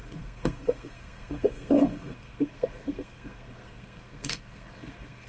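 A few faint clicks and taps as a clear acrylic stamp block is set down and pressed onto card, with a sharper click about four and a half seconds in.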